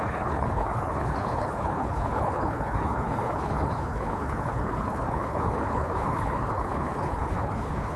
The Drive Westfield Drive Oakfield Road Kenton Road
The lightest of snow falls
dusts the ground
Six runners
six walkers
Mock-Tudor wood
on the ugly houses
closed curtains